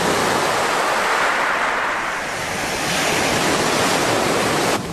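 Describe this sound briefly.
Lake Superior surf washing onto the shore.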